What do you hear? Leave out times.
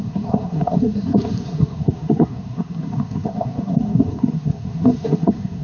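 Muffled underwater sound picked up by a phone microphone inside a waterproof case: a steady low rumble of moving water, with scattered irregular knocks and taps.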